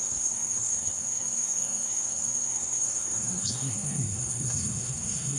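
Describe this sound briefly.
Steady, high-pitched chorus of summer insects.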